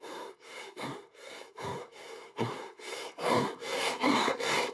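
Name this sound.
breathing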